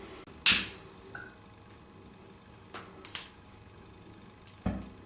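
A lighter being clicked to light the pop-pop boat's small candle: a sharp snap under a second in, two lighter clicks around three seconds, and a duller knock near the end.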